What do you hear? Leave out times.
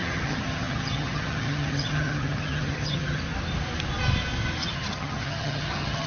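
Steady low rumble of a running engine.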